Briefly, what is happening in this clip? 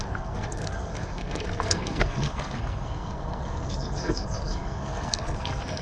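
Steady outdoor background noise with scattered light clicks.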